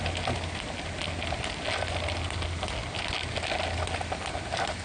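Footsteps on a wet paved path, heard as irregular crackling clicks over a low steady rumble.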